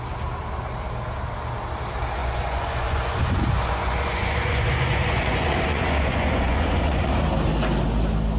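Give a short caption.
An engine running steadily.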